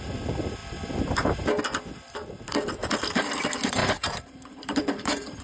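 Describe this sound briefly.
A hydraulic press slowly crushing a cast-metal diesel injection pump: repeated sharp cracks and snaps as the pump housing breaks apart under the ram.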